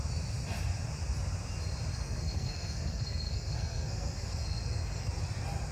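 Outdoor forest ambience: a steady low rumble with faint, thin, high-pitched insect calls in the middle.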